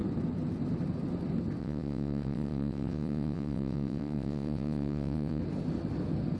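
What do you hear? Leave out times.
Jet airliner's engines at takeoff power heard from inside the cabin.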